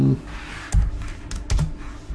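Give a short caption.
Slow, irregular typing on a computer keyboard.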